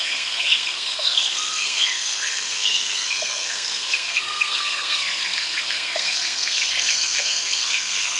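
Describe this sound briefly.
Forest ambience.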